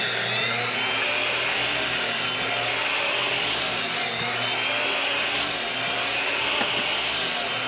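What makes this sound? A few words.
miter saw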